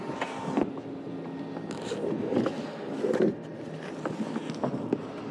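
Handling of a nylon mooring rope on a fibreglass boat: the line is pulled out of a deck locker and run to a cleat, making scattered rustles, knocks and clicks, with a louder scrape about three seconds in. A low steady hum runs underneath.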